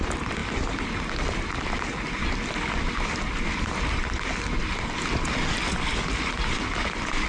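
Light rain pattering on the lake and on the kayak: a soft steady hiss dotted with many small, irregular drop ticks.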